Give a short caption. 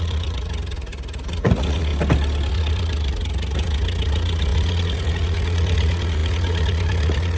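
Tractor engine running steadily with a low rumble.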